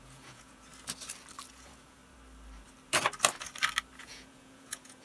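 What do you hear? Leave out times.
Small clicks, taps and rattles of a wah pedal's wires, circuit board and metal housing being handled during rewiring.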